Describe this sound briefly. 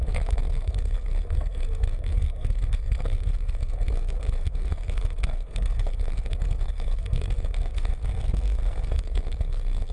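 Steady low wind rumble on the microphone of a camera riding on a moving bicycle, over tyre and road noise, with a few light clicks.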